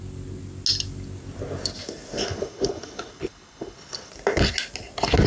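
Small objects and paper handled on a desk: a sharp click about half a second in, light rustling, then two heavier knocks near the end. A faint low hum fades out partway through.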